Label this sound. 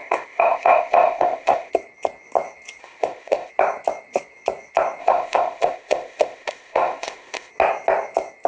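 mortar and pestle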